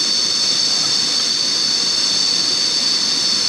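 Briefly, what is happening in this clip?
A chorus of cicadas: a steady, high-pitched drone that never breaks, over a low rushing noise.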